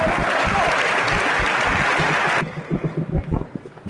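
Spectators in a sports hall applauding after a table tennis point. The applause cuts off suddenly about two and a half seconds in, leaving a quieter hall with a few soft knocks.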